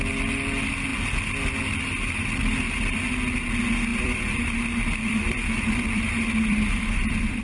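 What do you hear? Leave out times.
BMW car engine accelerating hard, its pitch climbing and dropping back several times as it runs up through the gears, over heavy wind and road noise.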